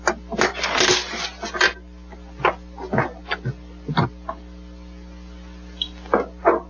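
Scattered light clicks and knocks of household handling, with a brief denser rustling burst about half a second in, over a steady low hum.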